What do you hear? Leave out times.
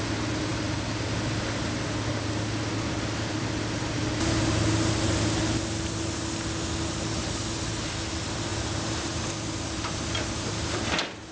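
Komatsu PC290 NLC excavator's diesel engine running steadily under hydraulic load, over the hiss of a water hose spraying the rubble. Scattered knocks and cracks of breaking masonry come as the demolition grapple works the wall.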